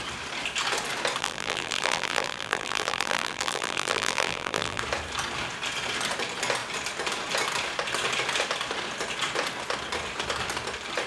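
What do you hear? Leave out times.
LEGO Great Ball Contraption modules running: a dense, continuous clatter of small plastic balls rolling, dropping and knocking through LEGO tracks, lifts and wheels.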